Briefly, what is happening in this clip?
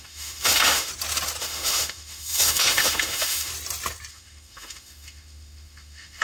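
Sharp knocks of a hand tool striking hard material.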